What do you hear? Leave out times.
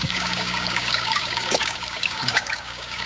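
Water trickling and pouring, as from a stream or spring.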